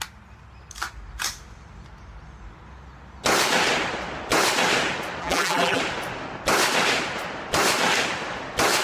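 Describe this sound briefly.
AR-15 rifle firing.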